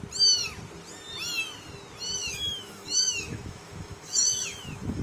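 Young kittens mewing over and over: high, thin cries that rise and fall, about two a second.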